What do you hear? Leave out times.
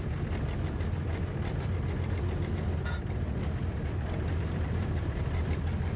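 Tractor engine running steadily while towing another tractor on a rigid tow bar.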